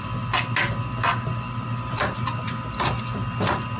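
Kitchen knife slicing garlic cloves on a cutting board: irregular sharp taps as the blade strikes the board, about seven in four seconds.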